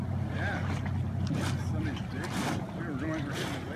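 Outdoor ambience: a low steady hum that fades about halfway through, with faint voices and wind on the microphone.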